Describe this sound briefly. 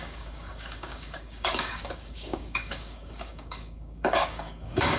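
Metal fork stirring a dry cornmeal-and-flour batter mix in a metal baking pan, scraping and clicking against the pan in irregular taps, with a few sharper knocks.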